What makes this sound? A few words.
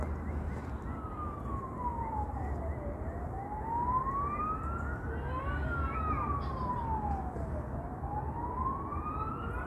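siren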